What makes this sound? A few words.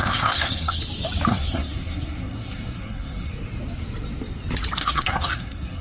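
fish splashing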